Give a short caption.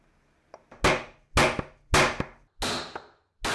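A hammer striking a wooden drift to drive a part down into the aluminium gear housing of a Makita HM0810 hammer drill.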